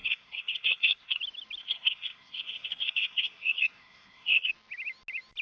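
Birds chirping: a fast, dense run of short, high chirps that thins out briefly about three and a half seconds in.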